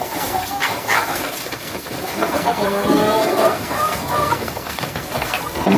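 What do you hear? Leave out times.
A large flock of laying hens, around 350 birds, clucking and calling together in their hen house, many calls overlapping.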